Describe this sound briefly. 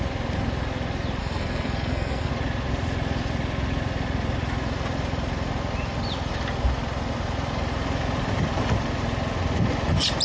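Vehicle engine idling steadily.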